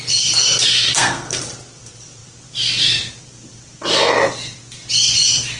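Blue-and-gold macaws making short, rough calls, about five brief bursts spread over six seconds.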